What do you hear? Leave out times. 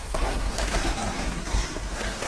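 Snowshoe footsteps crunching through deep snow while a loaded sled is dragged over it on tow ropes, the snow hissing under it. A low rumble runs underneath.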